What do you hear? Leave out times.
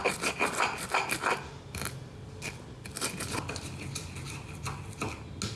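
Stone pestle (ulekan) grinding spices in a volcanic-stone mortar (cobek).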